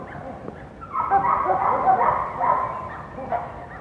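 A dog whining and yipping in short, repeated high calls, several a second, while playing.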